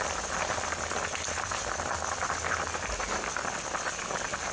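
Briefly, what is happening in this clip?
Pot of thick coconut-milk broth with chicken offal and feet boiling hard: a steady bubbling with many small pops.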